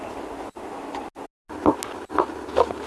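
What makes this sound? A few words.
screen taps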